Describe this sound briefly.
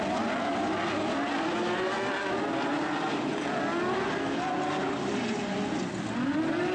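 Several autocross Super Buggy engines racing together, heard from trackside, their notes overlapping and rising and falling as the buggies accelerate, shift and lift for corners.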